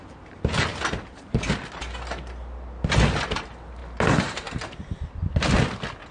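Someone bouncing and flipping on a netted trampoline: about five landings, one every second or so, each a short noisy crash of the mat and safety net.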